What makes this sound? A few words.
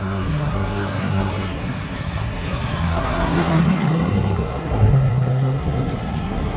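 street traffic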